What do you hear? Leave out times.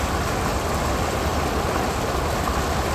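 Shallow stream rushing and splashing over a small rock ledge in a steady, unbroken flow.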